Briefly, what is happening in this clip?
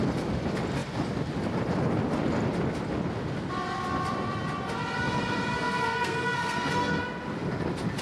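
Class 31 diesel locomotive and its coaches rumbling past, with wind buffeting the microphone.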